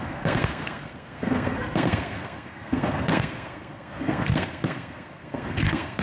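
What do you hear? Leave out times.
Fireworks display.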